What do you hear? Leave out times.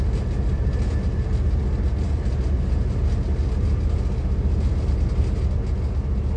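Steady low rumble of a V/Line N class diesel locomotive running at speed along the track, its engine drone mixed with the sound of wheels on the rails.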